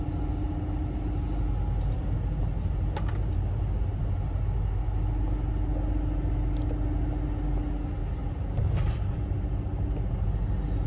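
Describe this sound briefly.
Steady low rumble of a cargo van's idling engine heard from inside the cab.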